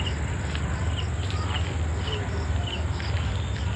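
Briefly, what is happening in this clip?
Insects chirping.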